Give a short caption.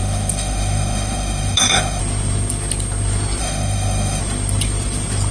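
A metal spoon clinking against a glass bowl and a plate as soup is spooned over rice.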